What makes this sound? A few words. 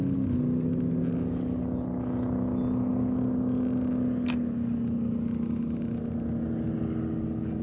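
boat motor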